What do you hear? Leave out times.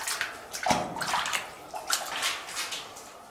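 A dog lapping water, in runs of quick wet laps broken by pauses.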